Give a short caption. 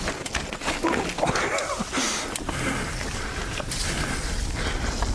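Mountain bike descending a rough dirt trail at speed: wind rumble on the action camera's microphone, tyres rolling over dirt and stones, and frequent rattling and knocks from the chain and frame over bumps.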